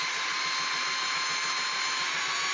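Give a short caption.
Electric drill spinning a magnetically levitated flywheel alternator up to speed: a steady motor whine that steps up in pitch several times as the drill speeds up.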